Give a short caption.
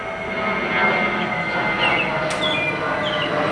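A steady machine-like drone with several held tones runs throughout.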